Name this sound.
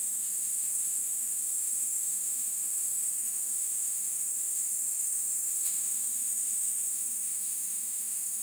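insects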